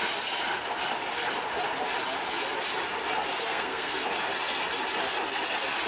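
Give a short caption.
Diesel engine of a Tatra 815 8x8 trial truck running steadily as the truck creeps down a steep slope.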